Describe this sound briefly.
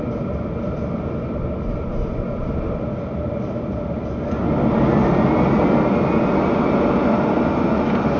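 Filtrabox ExpandX fume extractor's blowers running through their airflow calibration: a steady rushing hum with a faint whine.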